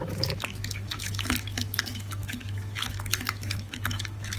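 Sticky clear-glue slime being mixed by hand in a small plastic cup after borax activator has gone in: irregular wet squelches and sticky clicks.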